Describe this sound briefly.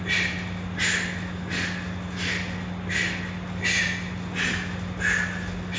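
A man breathing hard from exertion.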